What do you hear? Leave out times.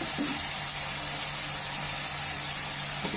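Chopped vegetables sizzling steadily as they fry in oil in a nonstick pan, with a few faint clicks.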